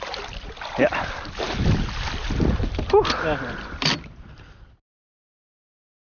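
A hooked pike splashing at the surface beside the boat, with wind rumbling on the microphone and a sharp knock near four seconds in; the sound cuts off suddenly about five seconds in.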